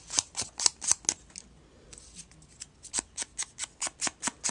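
Small Memento ink pad dabbed quickly against the edges of a paper flower: a run of light sharp taps, about four or five a second, breaking off for a second and a half in the middle before starting again.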